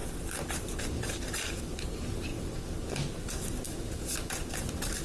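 Tarot cards being shuffled and handled in the hands: a string of irregular, faint card snaps and clicks, the loudest about three seconds in.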